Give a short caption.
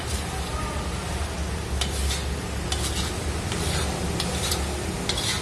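A plastic spatula scrapes and clicks irregularly against a wok and a bowl as boiled noodles are scooped out. A steady low rumble comes from the wok of boiling water on its gas burner.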